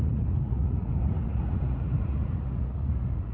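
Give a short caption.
Fairchild Swearingen Metroliner's twin turboprop engines running at taxi power.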